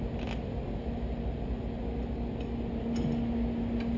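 A steady low shop hum, with a few faint light clicks as the brake shoes and their return springs are handled on the drum brake.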